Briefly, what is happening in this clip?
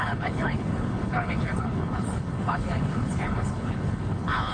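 Steady road and engine rumble inside the cabin of a moving car, with voices talking over it at intervals.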